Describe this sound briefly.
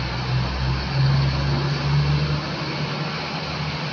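Class 222 Meridian diesel-electric multiple unit departing, its underfloor Cummins diesel engines running under power with a steady low hum.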